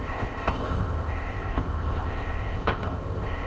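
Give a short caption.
Inside a Solaris Urbino 18 articulated city bus: a steady low engine hum with a thin constant whine, and a few sharp knocks and rattles from the body.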